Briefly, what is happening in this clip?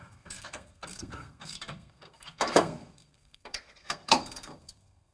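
Hand ratchet clicking in runs of quick strokes while drawing in the gooseneck hitch bracket's steel side bolts, with short pauses between runs and a few louder knocks.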